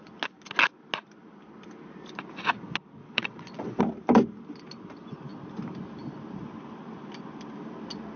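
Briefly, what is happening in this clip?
Handling noise of a phone rubbing against clothing.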